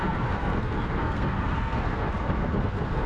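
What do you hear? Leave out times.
Wind rushing over a bike-mounted camera's microphone at racing speed, mixed with road and tyre noise, with a thin steady tone underneath.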